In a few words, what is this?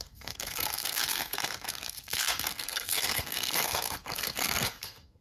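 card pack wrapper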